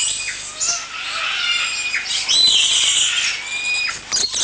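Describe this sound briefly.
Many caged parrots squawking and chirping at once, a dense, continuous chorus of short shrill calls.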